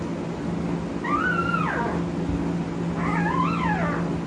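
One-week-old husky puppy whining: two high, mewing cries, each rising then falling and about a second long, over a steady low hum.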